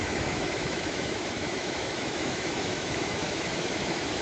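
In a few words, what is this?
river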